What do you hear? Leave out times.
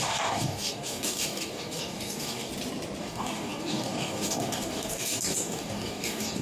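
Small dogs, chihuahuas among them, playing together and making dog noises.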